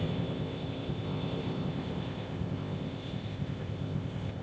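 Jet aircraft engines running on a carrier flight deck: a steady rushing noise with a thin, high, constant whine over it.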